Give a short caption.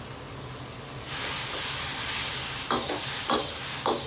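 Cabbage, pork and vegetables sizzling in a wok, with a metal ladle scraping and knocking against the wok as they are stir-fried. The sizzle swells and fades several times, and the ladle knocks come at an irregular pace.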